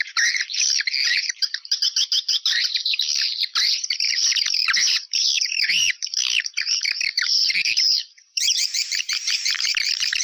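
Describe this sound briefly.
Swiftlet call recording, the kind played to lure swiftlets into a nesting house: dense, rapid high twittering chirps from many birds.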